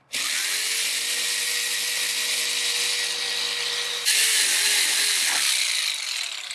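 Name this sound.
power tool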